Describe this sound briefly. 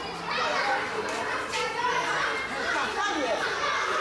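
Many schoolchildren's voices overlapping as they play, chatter and call out.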